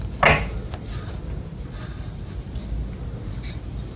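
Screwdriver working at the metal fan case of a Kirby Heritage II vacuum: one sharp clink about half a second in, then faint scraping and rubbing.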